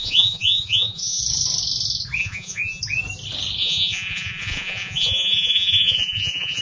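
Green singer finch (yellow-fronted canary) singing: a rapid run of repeated curving notes broken by a buzzy higher trill, then long, even trills through the second half.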